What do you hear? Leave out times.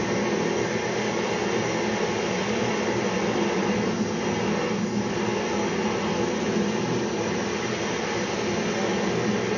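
Handheld butane gas torch burning with a steady, unchanging hiss as its flame heats a small traditional popcorn cylinder.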